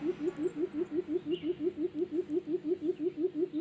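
A decoy quail calling steadily: a fast, regular run of short low rising notes, about eight a second. It is the lure bird's call, used to draw wild quail to the snare.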